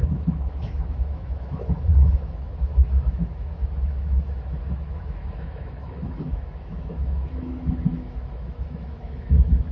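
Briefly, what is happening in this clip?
Hong Kong Light Rail car running along the track, heard from inside the rear cab: a continuous low rumble broken by irregular thumps and rattles, with a faint steady hum and a few small clicks.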